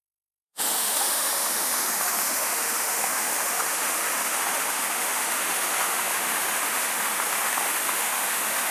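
Fountain jets splashing steadily into the fountain's pool, a constant rushing of falling water that starts about a second in.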